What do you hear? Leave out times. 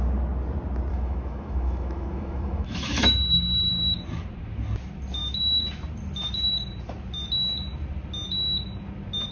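AMC Audiotherm cooking alarm beeping: a click.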